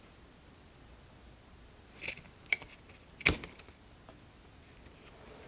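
A few sharp clicks from hand work on a motor stator's braided lead wires, starting about two seconds in, with the loudest about a second later, then a few faint ticks.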